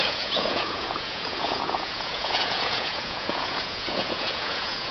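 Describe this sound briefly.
Irregular rustling and light crackling of long grass and twigs being brushed and pushed through, with scattered small ticks and no steady motor tone.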